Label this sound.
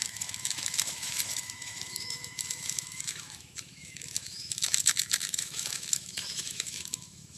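plastic sachet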